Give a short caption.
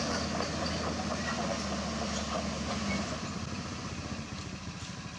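Heavy diesel engine idling steadily.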